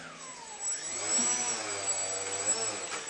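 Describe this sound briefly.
Motor of a radio-controlled model F-15 jet running as it taxis on its landing gear, its pitch rising and falling repeatedly as the throttle is worked, over a steady high whine.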